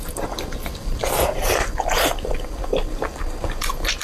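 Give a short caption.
Close-miked eating sounds of a person chewing spicy noodles and braised pork, with wet mouth clicks throughout.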